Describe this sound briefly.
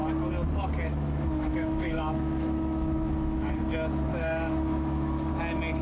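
Excavator's diesel engine and hydraulics running steadily under load as the bucket digs mud, with a slight change in pitch now and then.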